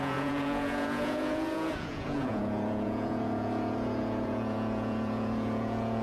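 Kissling Opel Omega 3000 24V race car's straight-six engine under power. Its pitch rises, drops sharply about two seconds in, then holds and climbs slowly again.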